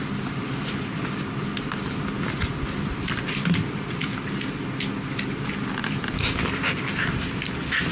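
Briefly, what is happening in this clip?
Pembroke Welsh corgi puppy chewing and gnawing a canvas-and-rope toy: irregular soft clicks, rustles and crinkles of the fabric.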